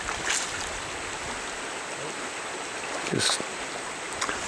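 Creek water running over a shallow riffle, with a couple of brief splashes about one second and about three seconds in as a hooked rainbow trout is brought to a landing net.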